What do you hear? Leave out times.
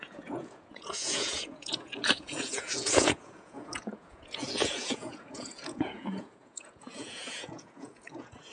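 Close-up wet chewing and lip-smacking of people eating smoked pork and rice by hand, in irregular bursts with sharp clicks now and then.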